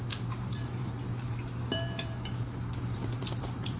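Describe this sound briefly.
Eating sounds: a metal spoon and chopsticks clicking against a ceramic bowl of chicken ginseng soup at irregular moments, with chewing, over a steady low hum.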